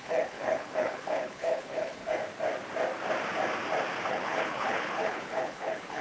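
Model steam locomotive sound chuffing steadily, about three chuffs a second, as the locomotive hauls a long freight train around the model railway.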